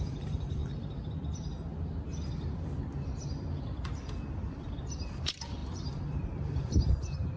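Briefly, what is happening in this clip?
Copper-tipped flaker working the edge of a flint-like stone blade blank.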